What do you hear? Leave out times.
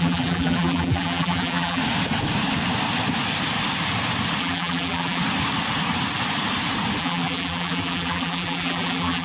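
Floodwater rushing out of a concrete culvert and churning into whitewater across a rock-lined channel, a steady roar with wind buffeting the microphone.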